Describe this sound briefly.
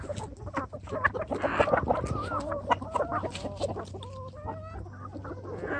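A flock of free-range chickens, hens and roosters, clucking and calling over one another.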